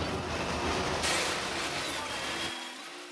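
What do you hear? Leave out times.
Motorboat engine running as the boat cruises along a canal, with a loud low rumble of wind on the microphone and rushing water.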